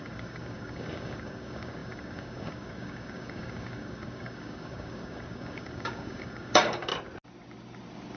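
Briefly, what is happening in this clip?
Butter melting and gently sizzling in a frying pan on a gas stove, over a steady low hum.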